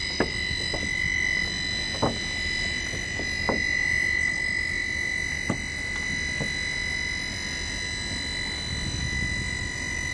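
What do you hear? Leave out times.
Handheld roof seam welding machine running as it drives itself along a standing seam of a metal roof: a steady high-pitched whine from its motor, with scattered sharp ticks.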